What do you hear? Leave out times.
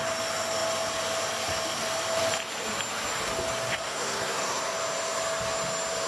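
Upright vacuum cleaner running steadily, a loud motor noise with a constant high whine, while a dog attacks the cleaner head.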